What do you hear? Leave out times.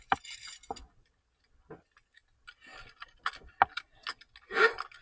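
A rope-access worker's metal gear clinks and jangles in irregular sharp clicks, mixed with bursts of scraping and rustling as he moves on the ropes against the metal roof.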